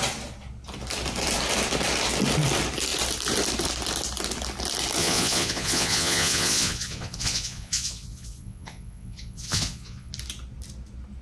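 Bags being crumpled and crinkled by hand: dense crinkling for several seconds, then thinning to a few scattered rustles and clicks near the end.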